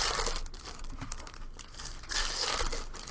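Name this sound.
foil wrapper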